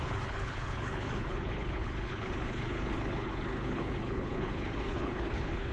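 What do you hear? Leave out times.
Honda Super Cub C125's air-cooled single-cylinder engine and exhaust running steadily while the bike rides along, with rushing wind and road noise.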